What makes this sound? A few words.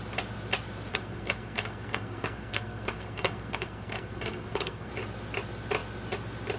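scraping blade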